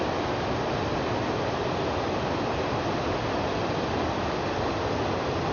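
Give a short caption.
Rushing mountain stream: a loud, steady, unbroken rush of water.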